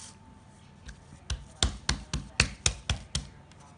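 Biscuit dough being patted flat by hand on baking paper on a kitchen benchtop: a quick run of about eight knocks, roughly four a second, in the middle, with baking paper rustling at the start and end.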